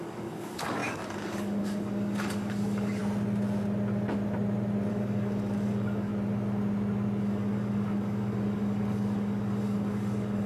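Refrigerator running with a steady low hum. There is a sharp knock about half a second in and a few fainter clicks.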